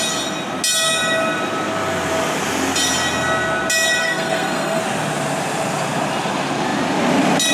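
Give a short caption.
Fire engine's bell rung in two runs of rapid, evenly spaced strokes over the engine's running rumble.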